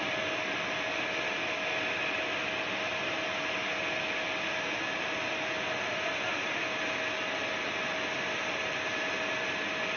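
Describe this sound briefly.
Steady whine and rushing hiss of a small gas-turbine power unit serving the parked aircraft, running without change, with one constant high tone through the hiss.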